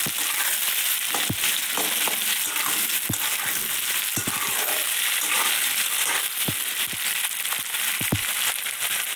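Sliced onions sizzling as they fry in hot oil in a pan, stirred with a metal spatula that scrapes and knocks against the pan about eight times.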